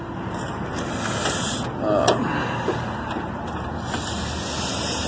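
Multimeter test probes being handled and pressed onto a small fan motor's terminals: a sharp click shortly after the start and another about two seconds in, with rustling, over steady background noise.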